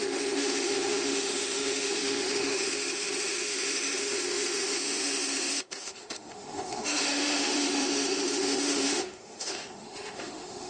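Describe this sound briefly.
Vertical bandsaw cutting through a steel plate, running steadily.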